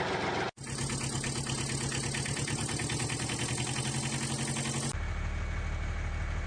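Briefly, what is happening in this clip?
A running engine in several abruptly joined segments.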